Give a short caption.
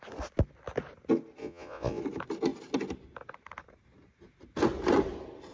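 Irregular plastic clicks, scrapes and knocks as a screwdriver pries at the marker-light lens and plastic housing of a Ford F-350 tow mirror.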